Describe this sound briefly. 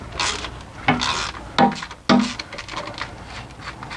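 Ratchet and socket working a plug loose on a ZF manual transmission case: a series of short metallic clicks, scrapes and knocks.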